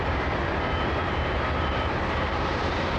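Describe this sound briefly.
Steady airport apron noise as a tow tractor moves an airliner: a continuous roar with a faint high whine.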